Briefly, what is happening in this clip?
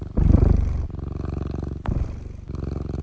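A cat purring loudly right at the microphone.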